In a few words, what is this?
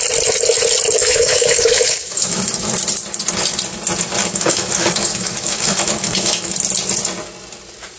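water tap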